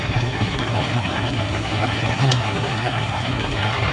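Whole chicken deep-frying in a pot of hot oil, the oil bubbling and sizzling steadily, with a couple of faint clicks of metal tongs as the chicken is turned. A low steady hum runs underneath.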